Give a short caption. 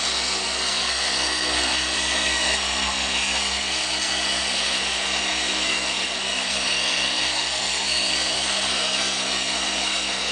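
Rupes LHR21 random-orbital polisher running steadily, its foam pad buffing compound into car paint: a steady motor whine with a high hiss over it.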